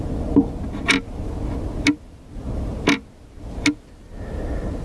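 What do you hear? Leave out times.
Plastic magnetic drawer latch clicking as a magnet is held to it and taken away.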